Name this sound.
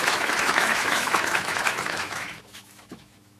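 applause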